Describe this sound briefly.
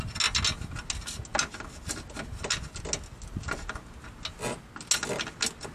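Irregular sharp clicks and clinks of metal bolts and bracket hardware being handled and fitted by hand under a car's front end.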